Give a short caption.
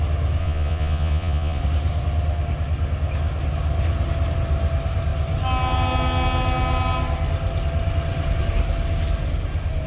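Freight train wagons rolling past with a steady low rumble.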